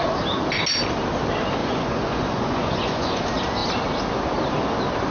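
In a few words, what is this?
animal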